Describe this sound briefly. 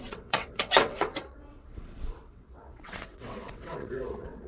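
Irregular clicks and light rattles of hands working at the wires of a replacement furnace control board inside the sheet-metal cabinet, with indistinct speech behind them.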